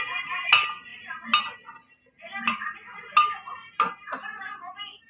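A steel spoon stirring thick chicken masala in an aluminium pressure cooker pot: metal scraping against the pot, with about five sharp clinks where the spoon knocks the rim and sides.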